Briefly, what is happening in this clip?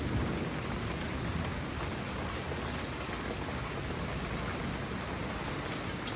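Steady rain falling, with rolling thunder rumbling low at intervals.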